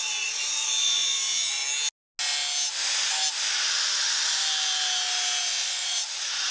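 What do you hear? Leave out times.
Angle grinders grinding and sanding a steel knife blade: a loud, continuous grinding hiss with the motor's whine sagging and recovering as the disc is pressed into the steel.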